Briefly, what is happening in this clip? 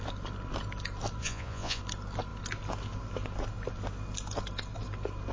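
Wet crackling and clicking of a large marinated black tiger prawn's shell being cracked and peeled apart by hand.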